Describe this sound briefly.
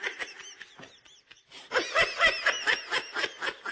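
A person laughing hard in rapid, high-pitched bursts, in two bouts with a short break between them.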